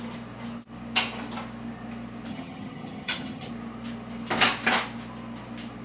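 A dog moving about a hard kitchen floor: a few scattered clicks, then a short cluster of louder knocks and clatter about two-thirds of the way through, over a steady low hum.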